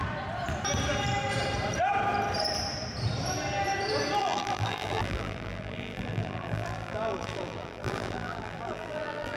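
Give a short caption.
Live court sound of a pickup-style basketball game in a large gym: a basketball bouncing on the hardwood floor in sharp, irregular knocks, with players' indistinct voices and calls, all ringing in the hall's echo.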